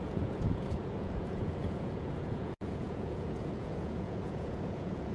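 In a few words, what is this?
plastic bag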